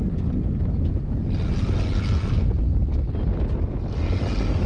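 Wind buffeting the microphone in a heavy, steady rumble, with two separate bursts of hiss about a second long, one about one and a half seconds in and one about four seconds in.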